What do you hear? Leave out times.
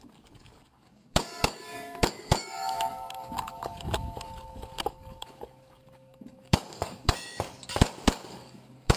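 Pistol fire from a CZ 75 SP-01 Shadow in fast strings of shots, with steel targets ringing after hits.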